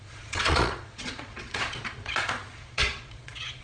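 Hands working through hair and handling a styling product close to the microphone: a series of short rustles with a few light knocks.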